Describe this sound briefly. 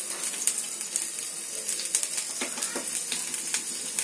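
Marinated tilapia fish fingers sizzling in hot sesame oil in a flat pan.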